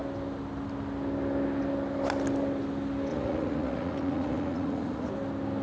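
An iron striking a golf ball off the turf: a single short click about two seconds in, over a steady low hum.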